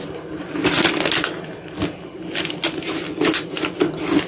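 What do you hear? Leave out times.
Handling noise from a boot repair: irregular rustling, crinkling and small clicks as hands work waterproof sealing tape onto a leather winter boot's sole over crinkly newspaper, with a few sharper snaps.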